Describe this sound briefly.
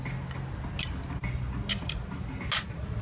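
A metal fork and knife clinking against a ceramic plate while food is mixed on it.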